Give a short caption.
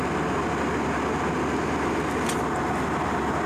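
Steady cabin drone of a jet airliner in flight, its turbofan engines and rushing air heard through the window seat, with a faint steady hum in the noise.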